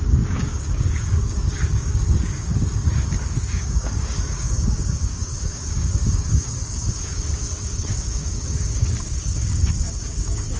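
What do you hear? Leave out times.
Outdoor ambience: a steady high drone of insects over a constant low rumble, with faint sounds of a dog moving about.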